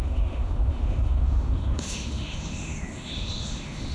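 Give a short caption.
Birds calling in the woods, many short rising and falling chirps, over a steady low rumble.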